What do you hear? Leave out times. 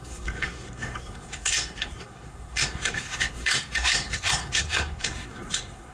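Ratcheting wrench clicking as it is worked back and forth on a bolt, in runs of quick, evenly spaced clicks.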